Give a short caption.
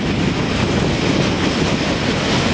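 Heritage train of two steam locomotives and three Alco diesels passing at speed.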